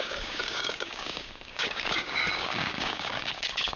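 Irregular crisp clicks and crackles of gloves, line and dry frozen snow being handled at an ice-fishing hole as line is pulled up from a tip-up.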